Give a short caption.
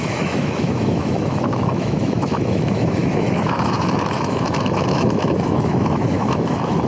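Road traffic: motor vehicles running past with a horn honking.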